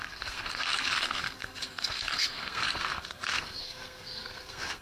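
Scratchy scraping and small irregular clicks from working at residue on the PS3 Slim APS-270 power supply's circuit board, where a crusty deposit that looked like corrosion is being checked and turns out to be flux. A faint steady hum sits underneath.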